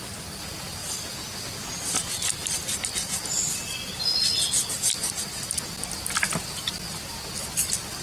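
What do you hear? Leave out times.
Steady high chirring of forest insects.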